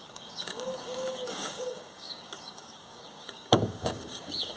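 A dove cooing, several soft low coos in the first half, with faint small-bird chirps. About three and a half seconds in come a few sharp knocks, the loudest sounds, as the wooden skylight frame is handled.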